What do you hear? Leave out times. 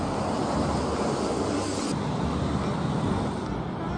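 Road traffic noise from large buses driving past: a steady rumble of diesel engines and tyres.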